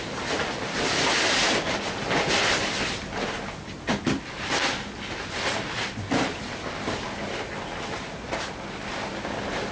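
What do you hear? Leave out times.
Rustling and crinkling as a folded vinyl inflatable pony is pulled from a cloth drawstring bag and unfolded, with a few sharp knocks and clicks.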